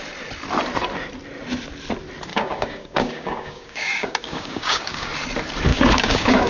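Knocks and rattles of a mountain bike and shoes on a rocky trail: sparse at first with one sharp click about two and a half seconds in, then busier clatter from about five and a half seconds in.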